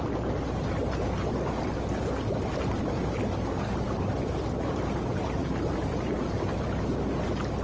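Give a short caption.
Water boiling: steady, continuous bubbling with no pauses.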